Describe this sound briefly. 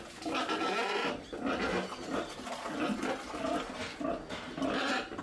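Pigs squealing at feeding time, loud and nearly continuous, rising and falling in pitch with short breaks.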